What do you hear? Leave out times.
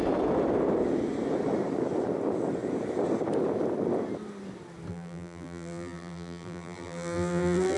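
A small racing hatchback's engine revving hard and easing off again and again as it is driven through a coned slalom, its pitch climbing and dropping with each burst of throttle and gear change.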